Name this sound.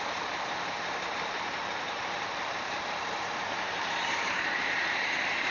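fire truck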